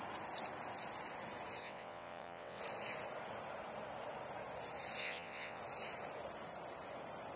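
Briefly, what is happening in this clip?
Crickets trilling continuously at a high pitch.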